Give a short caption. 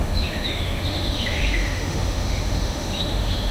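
Wild songbirds singing and calling: repeated fast trills and short chirps, several birds overlapping.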